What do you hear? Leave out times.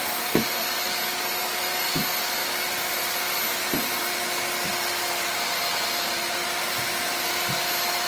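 Handheld electric paddle mixer whirring steadily in a bucket of foam concrete mix as foam is poured in from a hose.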